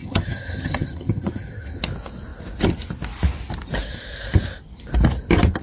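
A metal bolt and washer being handled and set into a hole in a plastic car panel: scattered small clicks and taps, with the loudest cluster about five and a half seconds in.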